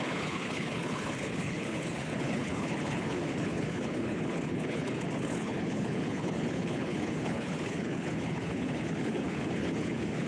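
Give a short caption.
Many vintage motorcycle and scooter engines running together as riders pull away in a procession, a continuous mix of idling and revving engines.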